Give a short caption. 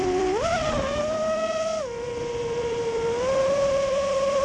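Motors and propellers of an FPV racing quadcopter, heard from its onboard camera: a loud whine whose pitch rises and falls with the throttle.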